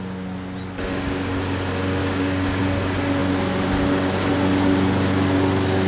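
Lawn mower engine running steadily, getting gradually louder as it comes closer.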